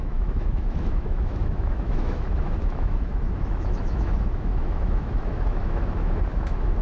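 Wind rushing over the microphone of a camera mounted outside a moving Toyota Tacoma pickup, over the low rumble of its tyres on a gravel road. A few light ticks sound about halfway through.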